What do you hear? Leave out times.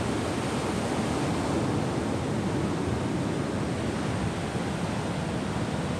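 Sea waves breaking and washing in over a rocky shore, a steady rushing surf.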